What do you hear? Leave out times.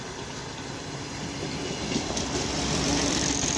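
Diesel passenger train accelerating past close by: coach wheels clicking over rail joints, growing steadily louder.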